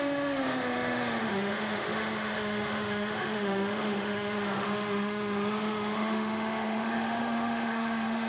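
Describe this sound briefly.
Dodge Ram pickup's turbocharged Cummins inline-six diesel at full throttle, pulling a weight-transfer sled. Its pitch sags slowly as the sled's load builds.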